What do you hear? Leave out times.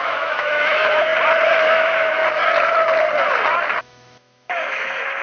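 A church congregation responding noisily with voices and clapping, with a long held note over the din.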